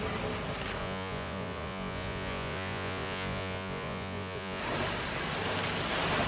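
Lifeboat engine running steadily over the sound of waves and water. A rush of noise swells about four and a half seconds in and peaks near the end.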